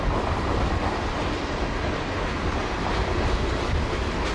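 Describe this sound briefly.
A train rolling past, loud and steady: the rumble of wheels on rail with repeated clicks as the wheels run over the rail joints.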